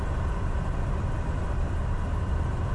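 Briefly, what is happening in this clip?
Semi-truck's diesel engine and tyre noise heard from inside the cab at a steady highway cruise: an even low drone that does not change in pitch.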